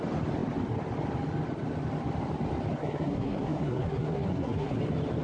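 Volvo B9TL double-decker bus heard from inside the lower deck while on the move: its six-cylinder diesel engine and road noise run steadily. Through it runs the vacuum-cleaner-like 'hoover' sound the bus has picked up.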